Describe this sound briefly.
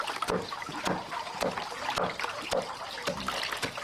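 Water splashing and trickling in quick, irregular small splashes.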